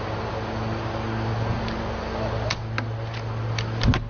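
Bolt action of an Umarex Gauntlet 30 PCP air rifle worked by hand to load a pellet: a sharp metallic click a little over two and a half seconds in, then a few lighter clicks near the end, over a steady low background hum.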